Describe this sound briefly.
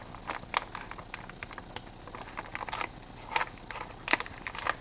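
Pet rats rustling and scratching in loose wood-shaving bedding and cardboard.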